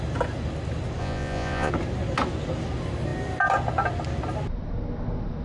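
Small metal scooter drive parts and hand tools clinking and tapping as they are handled, a handful of sharp clicks with a louder cluster of clinks about three and a half seconds in, over a steady low background hum.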